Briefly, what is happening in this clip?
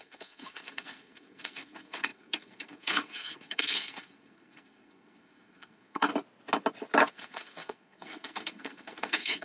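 Scattered knocks and metal clicks of a wooden bowl being handled and remounted in a lathe's scroll chuck.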